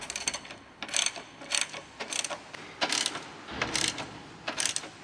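Hand ratchet clicking in short runs of back-strokes, with brief pauses, as it snugs up the bolts of a rear IRS subframe brace.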